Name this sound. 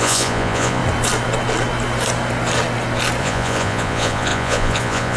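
fried chicken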